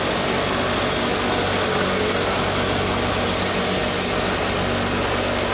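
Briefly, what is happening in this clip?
Portable electric pressure washer running steadily, its jet spraying water onto the coil of a split air conditioner's indoor unit to clean it.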